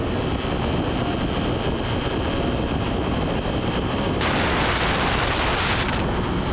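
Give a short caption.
Motorcycle riding at speed: a steady rumble of wind and road noise buffeting the camera's microphone, with the bike's engine beneath.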